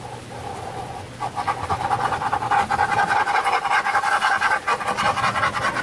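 A dog panting fast and faintly, with a steady high tone running through it. It starts about one and a half seconds in and keeps going.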